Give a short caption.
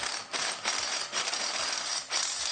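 Electric drill boring a hole through a steel motorcycle frame tube.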